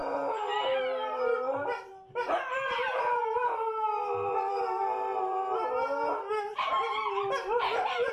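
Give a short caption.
Siberian huskies, adults and a puppy together, howling in several overlapping, wavering voices, with two brief breaks.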